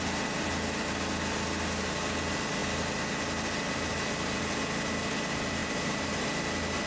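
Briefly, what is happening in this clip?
Motorboat engine running steadily under way at speed, with the rush of water from the hull and wake.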